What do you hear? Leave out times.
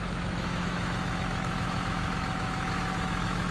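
A 2018 Hino 268 box truck's inline-six diesel engine idling steadily.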